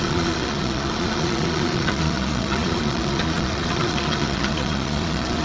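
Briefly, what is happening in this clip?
JCB backhoe loader's diesel engine running at a steady speed while the backhoe arm works. A few sharp clanks cut through.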